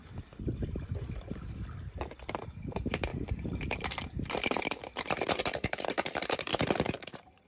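Water trickling and splashing from wet plastic capsule eggs as they are handled, with scattered light plastic clicks. The water runs heaviest a little past the middle, and a short, loud plastic knock comes near the end.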